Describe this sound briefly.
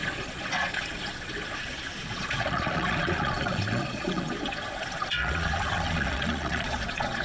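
Scuba regulators' exhaust bubbles gurgling and rising as divers breathe, heard underwater.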